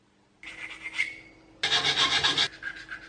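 Metal hand file rasping along the edge of a cut-out aluminium dome panel in quick back-and-forth strokes. It starts under half a second in, with a louder spell of fast strokes in the middle, then steadier, lighter rubbing.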